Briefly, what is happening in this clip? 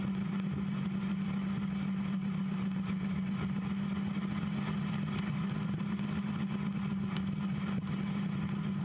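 Steady wind rush and tyre noise on a bicycle-mounted camera riding a paved trail at about 17 mph, with a steady low hum underneath.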